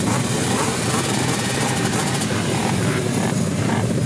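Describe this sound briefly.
Drag-racing motorcycle engines revving hard.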